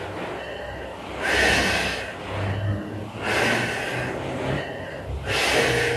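A woman breathing hard from exertion during an abdominal exercise: about four faint breaths, each a short rush of air, spaced a second or two apart.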